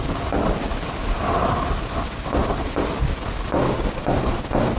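A pen writing on a board: faint scratching of the strokes, broken by several light taps as the tip meets the surface.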